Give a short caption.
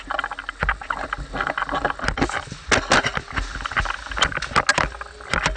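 Scattered knocks and clicks of a player moving and handling his airsoft gear.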